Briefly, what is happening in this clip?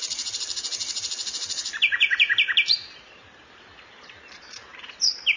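Common nightingale singing: separate loud phrases of fast repeated notes and trills, high and varied, with short pauses between them.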